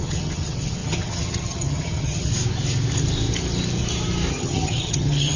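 Clear slime being stretched by hand, giving quiet sticky clicks and small pops over a low background hum. A short animal call comes in near the end.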